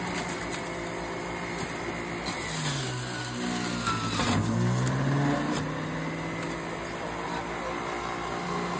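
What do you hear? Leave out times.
Centrifugal electric juicer motor running with a steady whir.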